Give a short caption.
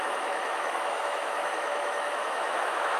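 Heavy trucks' engines running in slow, stopped traffic.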